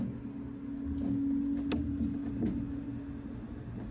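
Shonan Monorail 5600-series suspended monorail car pulling away from a station: a short hiss just after the start over a steady hum, then a low rumble building as the car gets moving, with two sharp clicks.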